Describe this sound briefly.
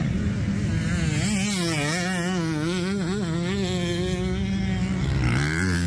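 Motocross dirt bike engines running and revving.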